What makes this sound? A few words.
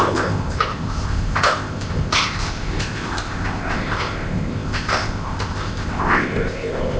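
construction work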